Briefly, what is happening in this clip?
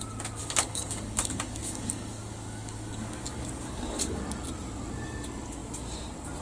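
Scattered light clicks and taps of a small plastic model-kit part being handled, over a steady low hum.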